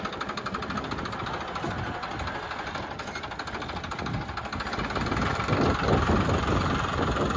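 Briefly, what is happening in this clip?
Farmtrac 60 tractor's diesel engine running steadily.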